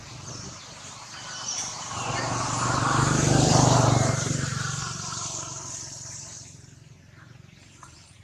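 A motor vehicle passing by: its engine sound swells to a peak about three and a half seconds in, then fades away.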